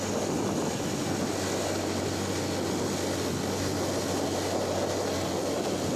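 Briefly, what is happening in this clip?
Yamaha WR125R's single-cylinder four-stroke engine running steadily at low speed while the dirt bike is ridden along a gravel track.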